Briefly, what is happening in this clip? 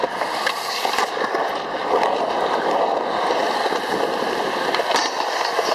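Skateboard wheels rolling on concrete, with the sharp clacks of board pops and landings.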